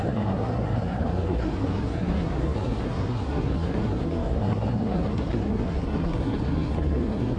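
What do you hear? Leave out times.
Dodge Challenger widebody driving at road speed: a steady rumble of engine, tyres and road, with wind buffeting the microphone.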